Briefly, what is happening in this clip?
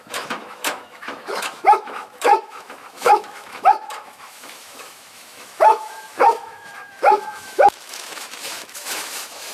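A dog barking.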